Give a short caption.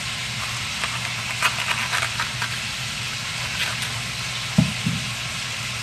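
Ground beef frying in a pan: a steady sizzling hiss with scattered small pops.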